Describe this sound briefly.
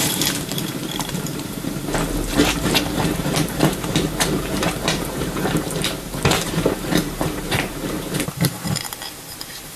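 Silicone spatula stirring thick gravy and frozen vegetables in a stainless-steel skillet: wet squelching with small irregular scrapes and taps against the pan.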